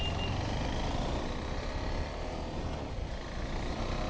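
Motorcycle engine running as the bike picks up speed in traffic, under a steady rush of wind noise on the microphone. The engine's pitch rises faintly near the end.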